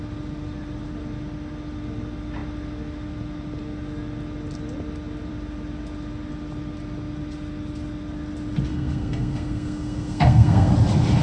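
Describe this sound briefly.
A 295-foot steel hopper barge side-launched down wooden launch ways: a steady low hum.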